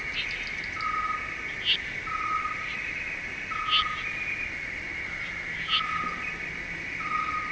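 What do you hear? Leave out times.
A nature ambience: a steady high insect drone.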